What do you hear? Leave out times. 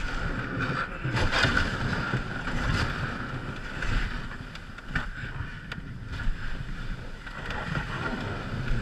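An ice canoe under way on the river: steady wind and water noise on the microphone, with a few scattered knocks.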